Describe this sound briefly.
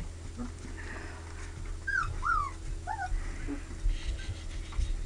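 Young Labrador–retriever mix puppies whimpering.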